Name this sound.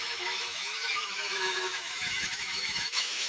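power tool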